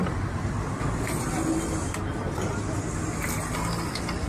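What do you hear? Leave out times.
Steady rumble of street traffic, broken by a handful of sharp clinks and knocks as bottles and glass tumblers are handled and set down on a soda stall's counter.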